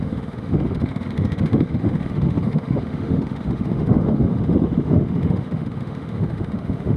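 Engines of outrigger fishing boats running as they come in close, mixed with wind buffeting the microphone.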